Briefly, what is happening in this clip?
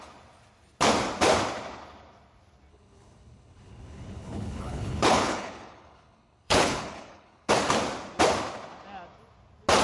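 9mm pistol shots echoing in an indoor range.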